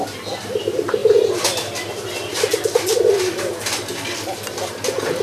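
Domestic pigeons cooing: three bouts of rolling, warbling coos, each about a second long.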